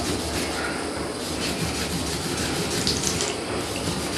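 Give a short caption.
Wet melamine foam sponge scrubbing a cork rod handle.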